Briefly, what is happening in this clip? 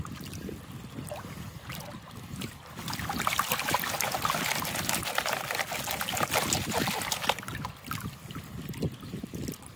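Water sloshing and splashing in a plastic gold pan as it is dipped and swirled in the river, washing out black sand and gravel, with many small clicks of grit and pebbles against the pan.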